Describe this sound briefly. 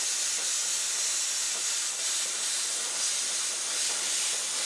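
Titanium Plasma 45 plasma cutter cutting through steel plate: a loud, steady hiss of the plasma arc and its compressed air.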